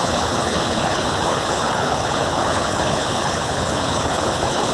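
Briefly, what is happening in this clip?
Steady hiss-like rushing noise, like running water or moving air, with faint voices murmuring now and then.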